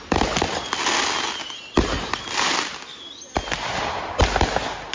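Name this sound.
fireworks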